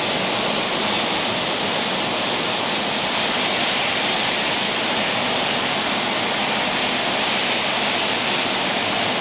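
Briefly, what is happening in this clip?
A steady, even rushing hiss that holds at one level and does not change.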